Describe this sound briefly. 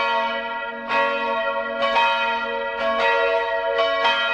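Church bells pealing: bells struck over and over in an irregular stream, their tones ringing on and overlapping between strokes.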